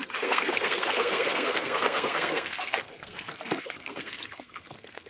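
A hand sloshing and scrubbing in a shallow tub of muddy water, washing a plastic toy car: steady splashing for about the first three seconds, then quieter dribbling with light clicks.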